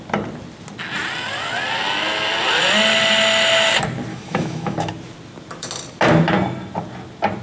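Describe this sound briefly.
Cordless electric screwdriver working the Phillips screws out of an aluminium equipment case.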